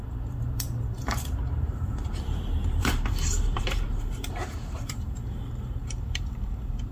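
Scattered small clicks and taps from handling a tablet under repair, as the screen's flex connector is pressed onto the board and the display panel is laid over the frame. One click a little under three seconds in is sharper than the rest, and a low steady hum runs underneath.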